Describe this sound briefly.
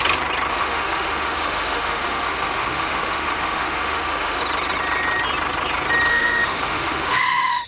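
The small electric motor of a homemade toy tractor runs with a steady, dense whirr.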